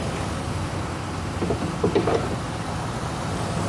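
A few light clicks and knocks from the coolant machine's green service hose coupling being unplugged, about two seconds in, over a low steady shop background.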